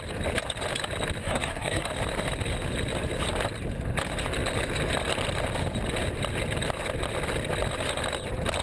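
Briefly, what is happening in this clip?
Mountain bike descending a rough dirt track, heard from a GoPro mounted on the frame: a steady loud rush of wind and tyre noise, with constant small rattles and knocks as the bike jolts over the surface.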